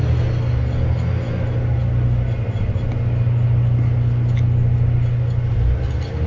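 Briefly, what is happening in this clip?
A steady low hum, with a few faint light clicks on top.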